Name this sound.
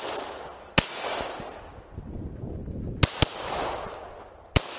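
pistol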